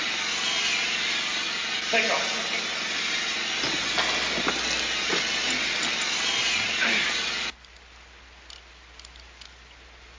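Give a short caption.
Steady, noisy machine roar with a hiss on top, from a motorized rig driving PVC pipe down into the ground.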